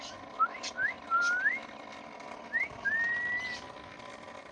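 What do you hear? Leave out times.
Caged pet parrot whistling: a few sharp chirps.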